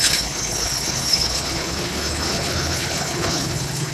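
Steady low rumble of a motor vehicle engine running in road traffic. A couple of light metal clinks right at the start, from a ladle against a steel pan.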